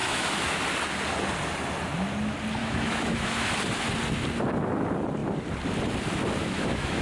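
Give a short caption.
Small waves washing onto the beach, with wind buffeting the microphone.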